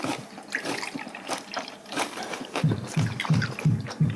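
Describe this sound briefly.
Close-up chewing and crunching of lettuce wraps filled with fresh vegetables.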